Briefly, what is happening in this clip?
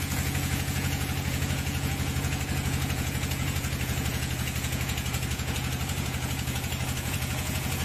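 Sawmill band saw running steadily and sawing a teak log: a loud, constant machine drone under an even hiss.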